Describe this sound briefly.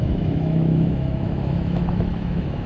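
Wind rushing over the microphone of a chest-mounted action camera on an electric scooter moving through city traffic.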